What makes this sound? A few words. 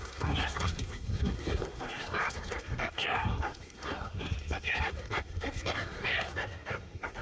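dog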